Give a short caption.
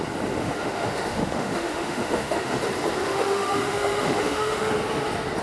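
Keikyu 2100 series electric train passing through at speed: the whine of its Toyo IGBT VVVF inverter runs over the clickety-clack of wheels on the rails. The sound builds as the train approaches.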